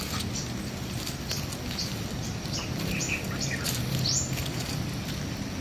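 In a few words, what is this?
bird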